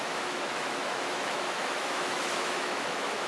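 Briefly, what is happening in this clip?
Sea water rushing and churning between the hulls of two ships steaming close alongside at speed, a steady loud wash with a faint steady hum underneath.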